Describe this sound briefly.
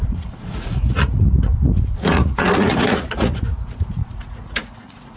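A fire-damaged computer case being handled on a pickup tailgate: scattered knocks and clicks.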